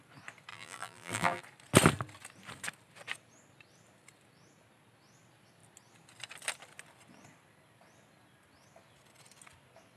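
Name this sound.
bamboo strips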